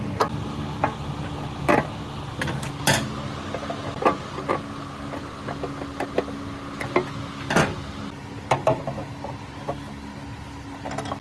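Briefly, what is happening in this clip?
Irregular clicks, taps and knocks of small metal parts and hand tools being handled.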